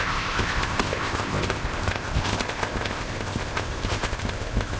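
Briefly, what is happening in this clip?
Steady rain falling and hitting surfaces, with many separate drop ticks.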